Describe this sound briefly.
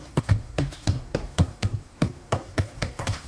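Metal baking trays being handled.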